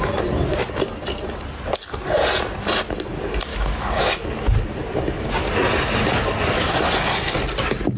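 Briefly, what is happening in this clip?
Close-miked mouth sounds of chewing a soft, cream-filled choux pastry cream puff: irregular wet clicks, smacks and crackles.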